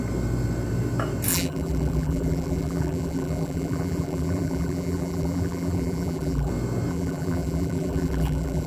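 Steady low room hum with two light clicks about one and a half seconds in, as a glass is handled at the tap of a mini draught keg.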